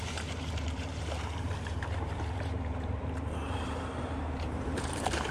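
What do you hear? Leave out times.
A hooked fish thrashing at the surface of shallow water, splashing in bursts.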